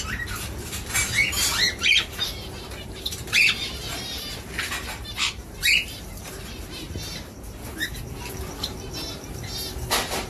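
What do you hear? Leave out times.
Cockatiels calling with many short chirps and squawks, one after another.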